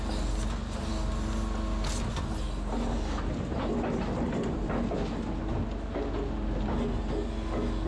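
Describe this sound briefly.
Mercedes-Benz Arocs timber truck's diesel engine running steadily, with frequent rattles and knocks over it.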